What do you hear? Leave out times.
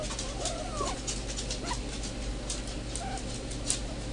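Guinea pig sow squeaking softly while being stroked: short squeaks that rise and fall in pitch, in little runs of several with pauses between, a sign she is content with the rub. Faint scratchy clicks run alongside.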